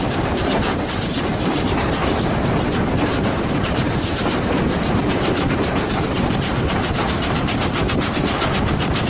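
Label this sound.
steam whistle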